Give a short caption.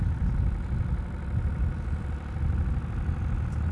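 A winch engine runs steadily while hoisting a man-riding cage up a mast on its cable.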